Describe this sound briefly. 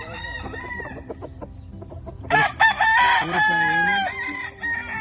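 Gamefowl roosters crowing in turn.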